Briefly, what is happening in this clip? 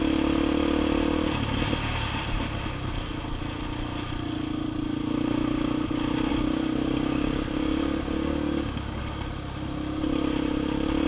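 A 230 cc single-cylinder four-stroke dirt bike engine running under steady throttle while riding.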